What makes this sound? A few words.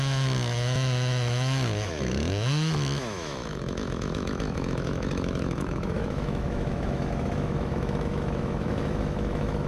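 chainsaw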